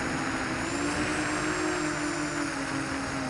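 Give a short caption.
ZMR-250 FPV quadcopter's motors and propellers whining steadily, heard from its onboard camera with a rush of air.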